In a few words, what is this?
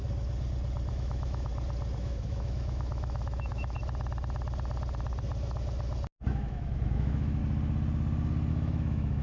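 motorcycle engine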